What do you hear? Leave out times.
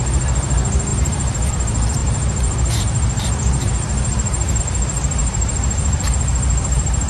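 A steady low hum from an unseen motor under a steady high-pitched insect buzz, with a few faint clicks and taps.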